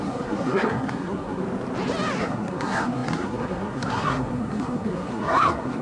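A tent door zipper being pulled open from inside in about five short strokes, each a quick rising zip, the last and loudest near the end.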